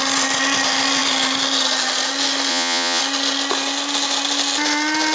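Cuisinart electric burr grinder grinding coffee beans: a steady motor hum under a loud grinding rattle, its pitch rising slightly about four and a half seconds in.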